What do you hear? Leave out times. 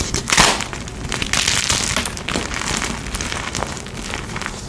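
Blocks of dyed gym chalk being crushed and crumbled by hand into powder: soft, grainy crunching, broken by several sharp cracks as pieces snap apart.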